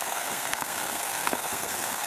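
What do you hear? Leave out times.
Steady hiss of falling water.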